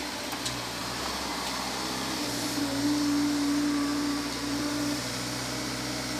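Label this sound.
skid-steer loader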